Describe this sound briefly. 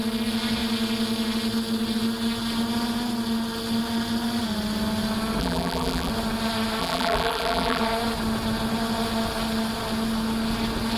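DJI F450 Flamewheel quadcopter's electric motors and propellers whining steadily in flight, heard from on board.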